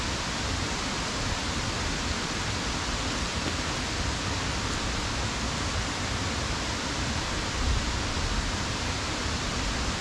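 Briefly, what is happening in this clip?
Steady rushing outdoor background noise, even and unbroken.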